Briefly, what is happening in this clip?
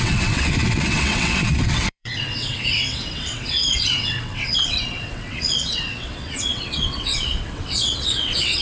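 Many small birds chirping and twittering in quick, overlapping calls, cut off abruptly in a few places.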